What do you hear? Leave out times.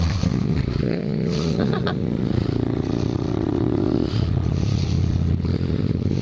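Motorcycle engine heard from on the bike while riding a dirt trail.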